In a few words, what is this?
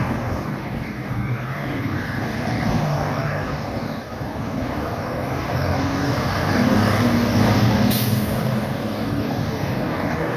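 fire engine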